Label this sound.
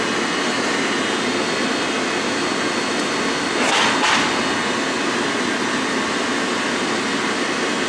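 mechanical drone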